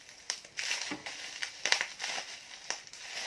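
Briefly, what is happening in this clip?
Fingers scratching and rubbing right at the grille of a BM-800 condenser microphone, ASMR-style: a string of short, irregular scratchy rustles.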